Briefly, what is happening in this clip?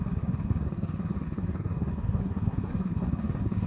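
Diesel tractor engine idling close by with a steady, even beat.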